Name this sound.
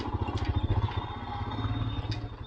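motorcycle engine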